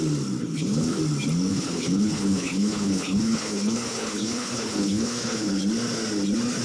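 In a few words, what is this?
car engine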